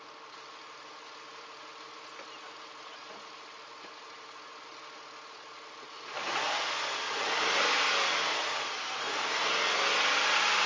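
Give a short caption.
Ford 3910 tractor engine cold-started after sitting unused for a month.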